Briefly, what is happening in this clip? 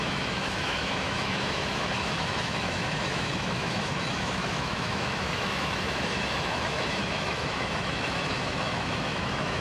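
Mixed freight cars of a long Florida East Coast Railway freight train rolling past on the rails: a steady, unbroken rolling noise of wheels and car bodies with no letup.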